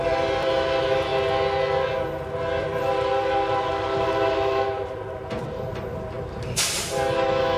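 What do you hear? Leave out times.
Air horn of an approaching CSX freight diesel locomotive sounding a series of long blasts with short breaks, a chord of several steady notes, over the low rumble of the train.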